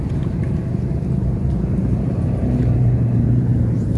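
A motor hums steadily at a low pitch, swelling a little about three seconds in, with one sharp click near the end.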